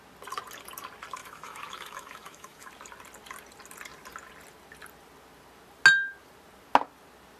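Milk poured from a small glass jar into a glass mug of coffee, splashing for about four and a half seconds. A moment later a single ringing glass clink as the jar is set down, then a lighter knock about a second after.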